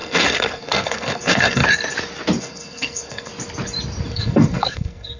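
Irregular light clicks and knocks of handling, over a faint steady hum that stops about four and a half seconds in.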